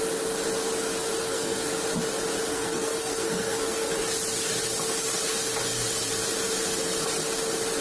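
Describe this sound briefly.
Pieces of meat sizzling and frying in a hot wok, stirred and scraped now and then with a spatula, over a steady hum.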